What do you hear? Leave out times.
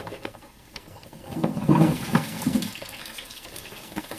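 Dumplings sizzling as they pan-fry in oil: a steady crackle with many small pops.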